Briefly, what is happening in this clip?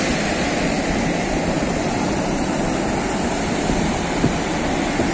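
Ocean surf breaking and washing up a sandy beach.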